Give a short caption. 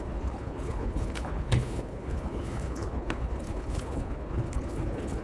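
Eating rice and fish curry by hand: wet, squishy mixing of rice in the tray and mouth sounds of chewing, with many small clicks.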